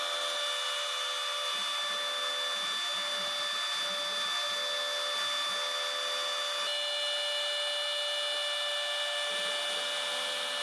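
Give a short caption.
CNC mill spindle running with a steady high whine over a hiss as the bit cuts hexagonal pockets in florist foam.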